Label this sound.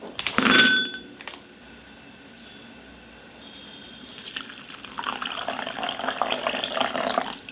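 knife chopping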